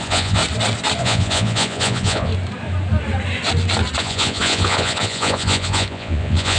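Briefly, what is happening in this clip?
Green papaya being shredded on a small metal grater over a steel bowl.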